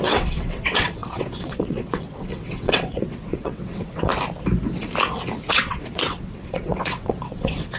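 Close-miked chewing and crunching of a mouthful of grilled kebab with fresh herbs, heard as irregular crisp crunches and wet mouth clicks.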